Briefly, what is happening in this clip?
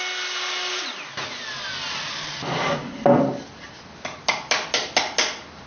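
Woodworking at the bench: groups of tool strokes on wood.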